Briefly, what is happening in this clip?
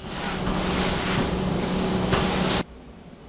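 A towel wiping spilled milk off a kitchen table.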